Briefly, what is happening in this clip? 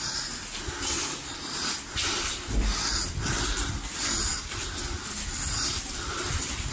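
Heavy breathing and irregular footsteps of someone walking uphill on foot.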